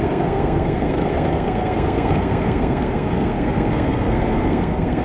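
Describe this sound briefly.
Go-kart engine heard from on board the kart at racing speed, running continuously with its pitch rising and falling as the driver goes on and off the throttle through corners and straights.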